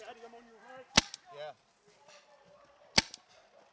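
Three sharp paintball marker shots: one at the start, one about a second later and one about two seconds after that.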